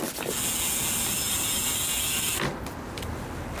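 A steady, high hiss with a fine mechanical buzz under it, lasting about two seconds and stopping abruptly.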